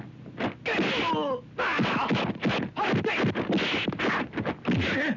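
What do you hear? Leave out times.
Kung fu film fight soundtrack: a rapid run of dubbed punch and kick whacks, mixed with the fighters' shouts and grunts.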